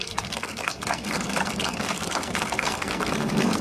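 Audience applause: many hands clapping, swelling over the first second or so and then holding steady.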